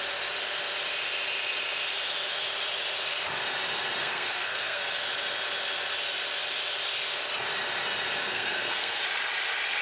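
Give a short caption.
Rug Doctor carpet-cleaning machine running steadily, its vacuum motor sucking water and dirt back through the upholstery hand tool as it is worked over car fabric.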